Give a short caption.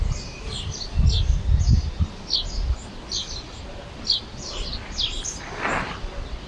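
Small birds chirping repeatedly in short, high calls.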